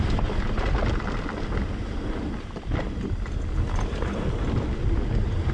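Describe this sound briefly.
Trek Remedy 8 full-suspension mountain bike descending a rough trail: steady tyre rumble with the bike's chain and frame rattling. Wind buffets the chest-mounted action camera's microphone throughout.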